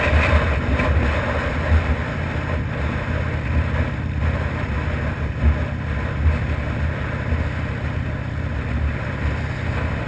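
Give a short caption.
Harley-Davidson V-twin engine running under the rider at a steady cruise, heard from a camera mounted on the motorcycle.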